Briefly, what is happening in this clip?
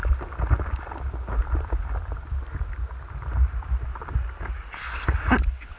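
Seawater sloshing and splashing against a surfboard-nose camera in the surf, over a heavy rumble of wind and water on the microphone.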